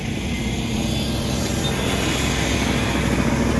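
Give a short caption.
Vehicle driving: a steady rumble of engine and road noise.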